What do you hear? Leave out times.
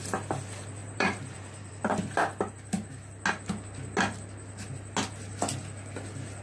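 A wooden dal masher pounds and mashes cooked tomatoes and green chillies in a small aluminium pot.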